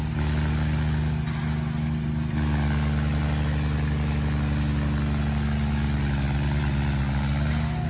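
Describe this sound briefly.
Diesel engines of two John Deere tractors running hard under heavy load as they pull against each other in a tug-of-war.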